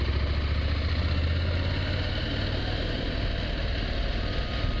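Adventure motorcycle's engine running at low revs while the bike rolls slowly, recorded from the bike itself: a steady low hum that eases slightly about halfway through.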